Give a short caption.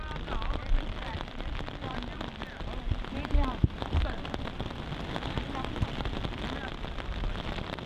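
Outdoor football pitch ambience: a steady noisy hiss with gusts of wind rumbling on the microphone, and distant shouts and calls from players on the field.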